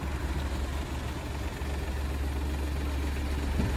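Small car's engine idling steadily: the black Audi A2 waiting at the kerb with its engine running.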